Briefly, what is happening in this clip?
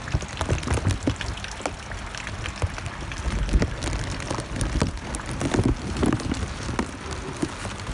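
Rain falling, with many sharp, irregular taps of single drops striking close by. Low rumbling swells come and go through it a few times.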